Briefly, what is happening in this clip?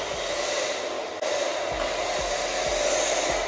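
Yokomo YD-2Z RC drift car's electric motor whining, rising and falling with the throttle, as the tyres slide and hiss on smooth concrete.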